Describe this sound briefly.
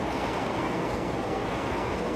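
Running noise inside a Tokyo Metro 07 series subway car travelling through the tunnel: a loud, steady rumble of wheels on rail.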